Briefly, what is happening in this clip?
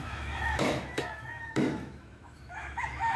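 Chickens and roosters crowing and clucking in several long stretches, over repeated sharp knocks of a heavy cleaver chopping fish on a wooden chopping board.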